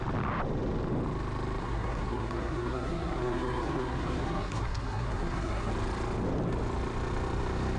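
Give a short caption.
Motorcycle engine running while riding, with wind rumbling on the camera's microphone.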